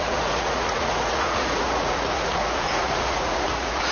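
Steady, even hiss with a low hum underneath. This is recording noise from the lecture-room microphone system, raised during a pause in the talk.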